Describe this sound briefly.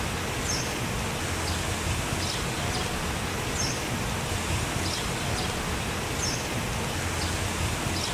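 Steady outdoor background noise.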